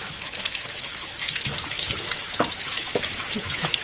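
Water running from a garden hose over a wet puppy, splashing steadily onto the concrete.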